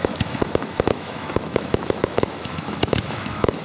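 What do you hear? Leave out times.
Aerial fireworks bursting in a dense barrage.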